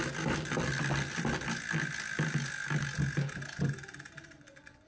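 Tabletop prize wheel spinning, its pointer flapper clicking rapidly against the pegs, the clicks slowing and fading as the wheel comes to rest about three and a half to four and a half seconds in.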